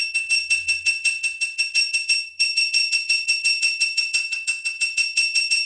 Sound effects > Other
Glass applause 3
Tascam, indoor, wine-glass, XY, solo-crowd, NT5, individual, glass, Rode, stemware, applause, FR-AV2, person, single, clinging